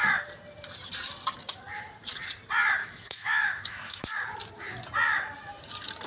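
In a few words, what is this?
crow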